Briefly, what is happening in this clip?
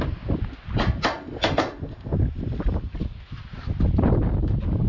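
Wind buffeting the microphone.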